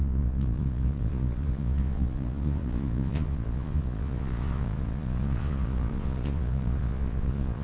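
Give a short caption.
Steady low engine drone, several low pitches held together, over a continuous outdoor hiss.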